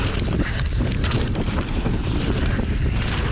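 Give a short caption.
Wind buffeting an action camera's microphone, mixed with mountain-bike tyres on a dirt trail as the bike is ridden downhill.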